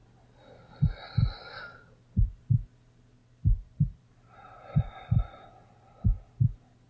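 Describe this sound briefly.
Heartbeat: steady, slow, paired low thumps. Soft, slow breathing rises over them now and then, as in sleep.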